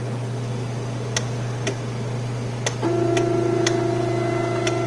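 Home-built 3D printer's stepper motors driving an auto-homing move: a steady whine starts about three seconds in, over a low steady hum. Sharp ticks come about once a second.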